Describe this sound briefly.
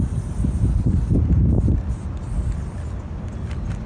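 Aerosol spray paint can hissing in short passes as a letter is filled in on a plastic tarp.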